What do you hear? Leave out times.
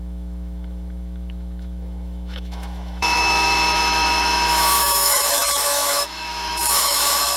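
Wood lathe motor running with a steady hum.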